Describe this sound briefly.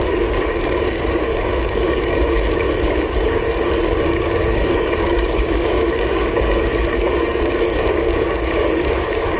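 Road bike ridden on asphalt, heard through a camera mounted on its handlebars: a steady rumble of tyre and road vibration with some wind noise.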